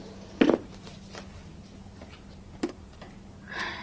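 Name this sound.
knocks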